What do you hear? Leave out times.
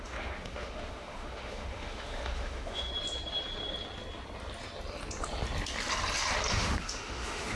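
Flattened-rice vadas deep-frying in hot oil in a kadai, a steady sizzle and bubbling.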